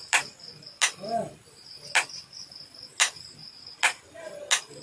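Plastic rocker switch on an extension board clicked on and off six times at uneven intervals, switching the repaired LED bulb.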